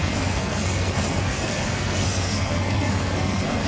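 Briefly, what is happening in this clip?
Triple Crown RoadRailer intermodal train rolling past, a steady rush of steel wheels on rail with clickety-clack over the joints.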